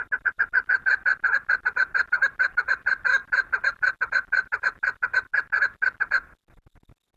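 Chukar partridge calling: a fast, even run of short repeated notes, about seven a second, that stops shortly before the end.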